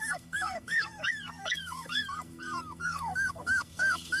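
Young chocolate Labrador puppy whimpering: a quick string of short, high-pitched cries, each rising and falling in pitch, about three a second.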